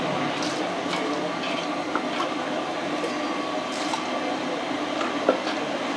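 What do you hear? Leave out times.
A metal scraper stirring and scraping thick sugar syrup in a stainless steel bowl set in a water bath to cool it, with many sharp metal-on-metal scrapes and clicks over a steady hum.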